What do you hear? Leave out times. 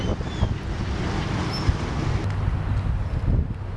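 Wind buffeting the microphone over a steady low rumble from a river cruise ship's engines as it manoeuvres to moor.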